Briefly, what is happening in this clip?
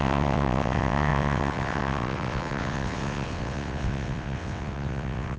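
Motor vehicle traffic: engines running with a steady low hum and rushing road noise, swelling louder several times as vehicles pass.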